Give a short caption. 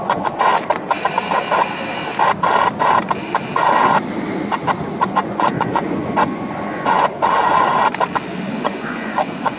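Chickens clucking in quick runs of short calls, with a few longer, drawn-out calls among them.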